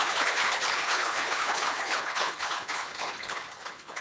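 A crowd applauding, many hands clapping together, slowly dying away near the end.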